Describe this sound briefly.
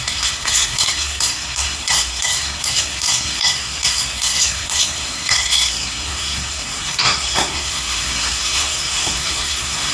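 Chicken and onions frying in a metal wok with a steady sizzle, while a metal ladle stirs and scrapes, clinking sharply against the pan over and over.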